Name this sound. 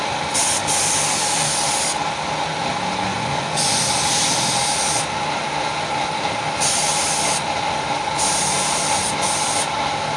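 spray gun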